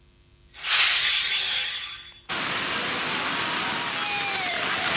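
Steady rush of a waterfall's falling water, a full even hiss that cuts in abruptly about halfway through. Before it come a moment of near silence and a short, high hiss that fades out.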